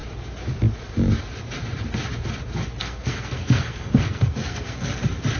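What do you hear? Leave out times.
A hamster burrowing through shredded paper bedding while gathering nest material.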